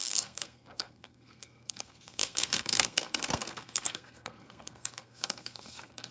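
Thin clear plastic wrap being peeled and pulled off a new iPad, crinkling and tearing in a run of short crackles, loudest at the start and again around the middle.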